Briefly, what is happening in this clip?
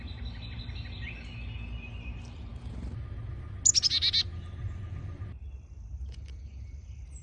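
Small songbirds chirping in three short bursts of quick high notes, over a low outdoor background hum that cuts in and out abruptly.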